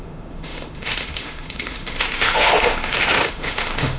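Wrapper of a 2017-18 Upper Deck Artifacts hockey card pack crinkling and tearing as it is ripped open by hand. It starts about half a second in and is loudest near three seconds.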